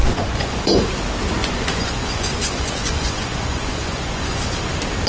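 A few light clicks and taps as limited-slip kit coil springs and retaining blocks are set down on a workbench: one sharper click about a second in, faint ticks after, and another click near the end.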